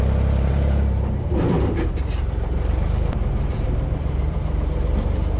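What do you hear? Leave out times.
Old Ford backhoe's engine running loud and steady, heard from the operator's seat, its pitch rising and falling several times as the tractor-loader shoves rocks toward a hole.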